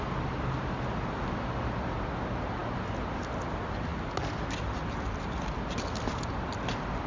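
Steady city traffic hum and outdoor ambience, with one sharp click a little under halfway through and a few fainter ticks after it from the BMX rider and bike during a flatland trick.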